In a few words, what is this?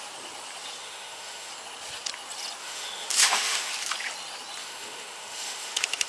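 outdoor ambience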